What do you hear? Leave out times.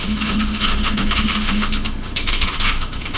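Typing on a computer keyboard.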